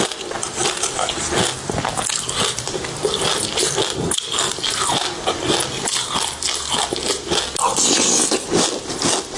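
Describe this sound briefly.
Chewing and crunching passion fruit seeds: a dense, continuous stream of small crisp cracks and crackles, with a few heavier stretches.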